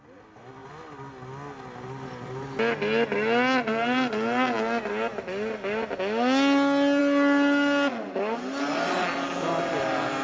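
Snowmobile engine revving hard in deep powder. It starts faint, then its pitch rises and falls quickly with repeated throttle blips from about three seconds in. It then holds high and steady for about a second and a half, drops briefly near eight seconds and climbs again.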